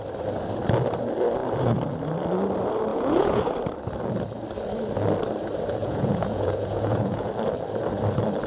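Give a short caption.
Battery-powered Plarail toy train running along plastic track, its small motor whirring and its wheels rattling, with frequent clicks as it crosses the track joints.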